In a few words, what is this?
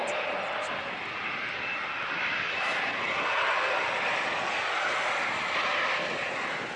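jet engine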